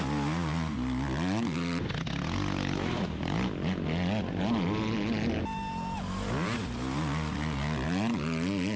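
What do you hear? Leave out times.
Small youth quad bike engines revving hard through mud, their pitch rising and falling over and over as the riders accelerate and ease off.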